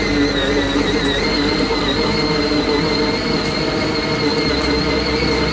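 Portable mini top-load washing machine running, its small motor giving a steady high-pitched whine while it churns clothes through soapy water. The sound cuts off suddenly at the very end.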